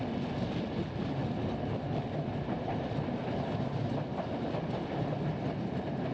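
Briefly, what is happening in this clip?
Passenger train carriages running at speed, heard from an open carriage window: a steady rumble of wheels on the rails with clickety-clack over the rail joints.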